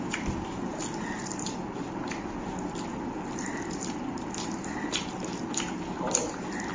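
Close-miked eating: wet clicks and smacks of chewing, with fingers squishing and mixing rice and curry on a steel plate. A few sharper wet clicks in the second half.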